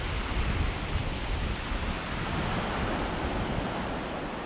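Sea surf washing on a beach, with wind buffeting the microphone in uneven gusts.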